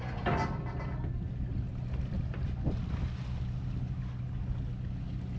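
Fishing boat's engine running with a steady low drone, with wind noise on the microphone over it.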